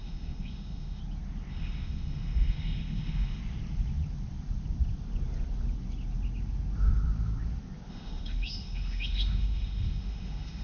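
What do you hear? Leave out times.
Low steady rumble of outdoor wind on the microphone, with faint bird chirps now and then.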